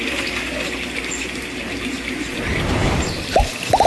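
Water running steadily from small pipe outlets into open fish tanks, with a few sharp plops near the end.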